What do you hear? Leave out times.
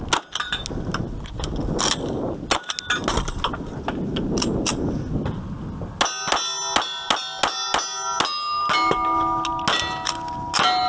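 Gunshots fired in quick strings at steel plate targets, each hit answered by a bright, ringing clang of the steel.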